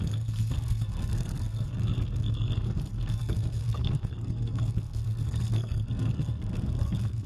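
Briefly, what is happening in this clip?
Rocky Mountain Construction hybrid roller coaster train running at speed: a steady low rumble of the wheels on the track, mixed with wind buffeting the onboard microphone.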